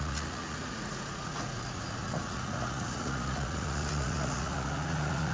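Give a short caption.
Nissan Patrol GQ's engine running under load as it drives through a flowing creek.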